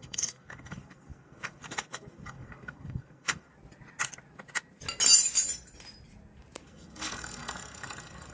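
Small metallic clicks and clinks of a motorcycle's drive chain, rear sprocket and tools being handled during a rear-wheel adjustment, with a loud jangle about five seconds in. In the last two seconds the rear wheel is turned by hand, giving a steady rattle of the chain running over the sprocket.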